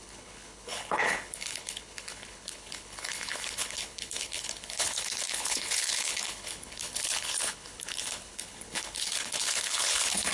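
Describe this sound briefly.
Hands opening a small kraft cardboard box and handling the packaging inside: irregular rustling, scraping and crinkling of cardboard and wrapping.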